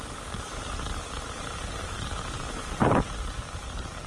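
Pet grooming stand dryer blowing steadily, a loud, even rush of air. A brief loud thump about three seconds in.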